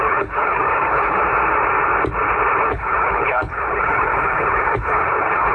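Uniden Grant XL CB radio's speaker hissing with receiver static, broken by about five short clicks as the channel selector is stepped from channel to channel. A brief garbled voice comes through about halfway.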